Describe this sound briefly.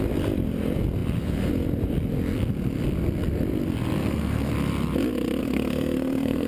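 Motocross dirt bike engine, heard from the rider's helmet camera, revving up and down continuously as the throttle is opened and closed.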